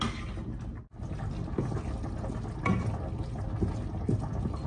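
Steady bubbling of a pot of boiling pasta water, with a few light clicks and knocks of utensils against the pots and pans, the clearest about three seconds in.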